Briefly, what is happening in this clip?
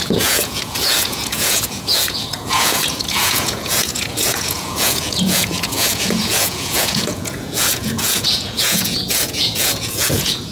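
Paintbrush bristles scrubbing wet, soapy engine-bay parts.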